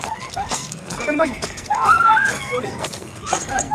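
A series of short, high-pitched cries that rise and fall in pitch, one after another, with a few sharp clicks among them.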